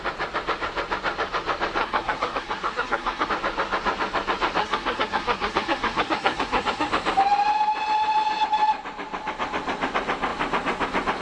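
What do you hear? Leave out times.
GWR Manor class 4-6-0 steam locomotive 7828 Odney Manor at work. First its carriages run past on the rails.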